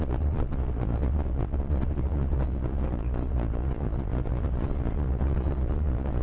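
Heavy wind buffeting the microphone of a fishing boat running under way, over the steady sound of the boat's engine.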